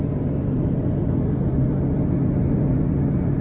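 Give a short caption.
Steady airliner cabin noise in a Boeing 787 in flight: a continuous low rumble and hiss of engines and airflow.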